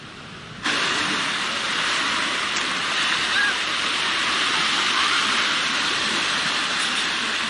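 Shallow seawater washing over sand around bare feet: a steady hiss of small surf. It comes in suddenly and loud about half a second in, after a quieter hiss.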